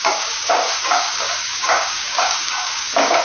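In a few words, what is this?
frying onions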